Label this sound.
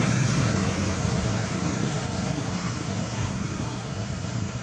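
traffic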